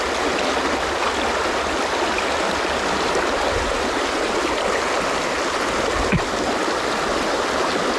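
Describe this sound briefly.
Shallow river rushing steadily over stones in a riffle.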